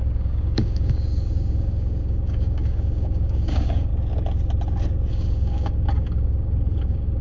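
Parked truck's engine idling steadily, heard inside the cab as a low hum, with a sharp click about half a second in and a few lighter knocks.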